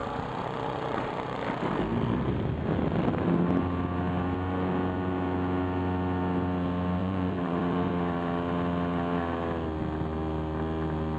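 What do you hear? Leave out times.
RC model airplane's motor and propeller running, heard from the plane itself as a steady engine-like drone.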